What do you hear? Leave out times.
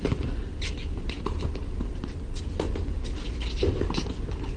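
Tennis balls struck by rackets during a rally on an outdoor hard court: sharp pops.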